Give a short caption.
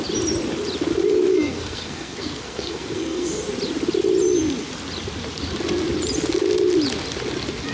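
Feral pigeons cooing.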